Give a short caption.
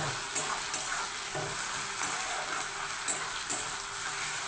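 Onions and tomatoes sizzling as they fry in oil in a kadai.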